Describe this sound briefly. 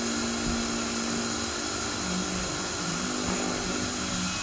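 Samsung WW80J5555FWEU front-loading washing machine running on a Delicates 40°C wash: a steady whirring with faint high tones over it.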